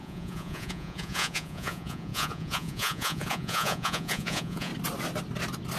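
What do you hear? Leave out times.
Rubber mallet tapping a freshly laid floor tile down into its mortar bed: a quick run of dull knocks.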